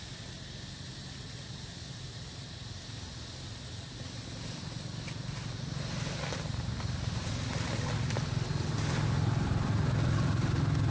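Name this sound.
vehicle engine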